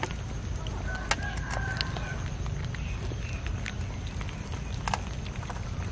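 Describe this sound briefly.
A group of cats eating cooked rice from a metal tray, with many small clicks of chewing and of mouths against the tray over a steady low rumble.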